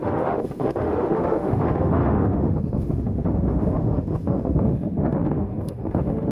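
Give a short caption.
Loud rustling and crackling of leafy branches as sheep crowd in and pull at them, with wind rumbling on the microphone.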